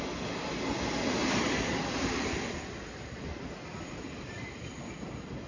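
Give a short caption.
Taiwan Railways train running past.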